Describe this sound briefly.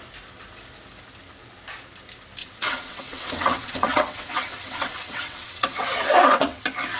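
A metal spatula scraping and stirring a thick masala paste in a frying pan, the paste sizzling in hot oil.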